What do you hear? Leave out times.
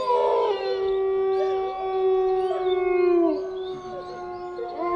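Canine howling laid over the play.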